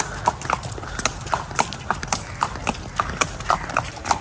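Horse's hooves clip-clopping at a walk on hard brick paving, a steady run of sharp hoofbeats, about three to four a second.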